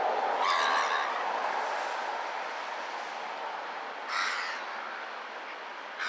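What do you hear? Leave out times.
Gulls calling.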